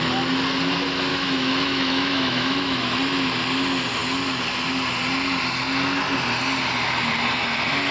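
Pro stock pulling tractor's turbocharged diesel engine running flat out under full load as it drags the weight sled down the track. The engine note holds steady with a slight waver in pitch.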